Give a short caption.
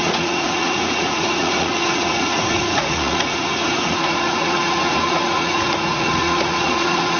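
Hydraulic scrap-car press running under load as it squeezes a car body flat, its pump and motor giving a steady whine at a constant pitch over a dense mechanical noise.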